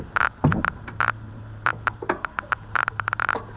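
Irregular, rapid clicking on the recording, the annoying clicking noise that runs through this video's audio, with a low steady hum coming in about a second in.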